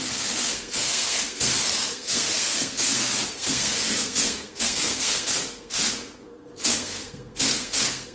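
Compressed-air paint spray gun hissing as paint is sprayed onto a plastic car bumper, in repeated passes with short breaks between them where the trigger is released. From about two thirds in, the bursts are shorter with longer gaps between them.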